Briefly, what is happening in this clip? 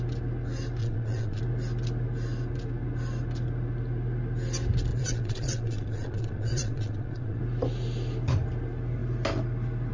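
Vacuum filtration through a Büchner funnel: a steady low pump hum while liquid is poured from a glass beaker and the beaker is rinsed down with squirts from a spray bottle, heard as bursts of short clicks.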